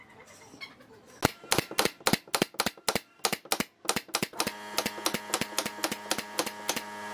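Pneumatic brad nailer firing brads into pine boards in quick succession, a sharp snap about three times a second. It starts about a second in. A steady hum comes in about two-thirds of the way through.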